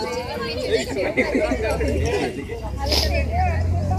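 Several voices chattering over one another, with a low rumble coming in about halfway and one brief sharp sound a little after three seconds.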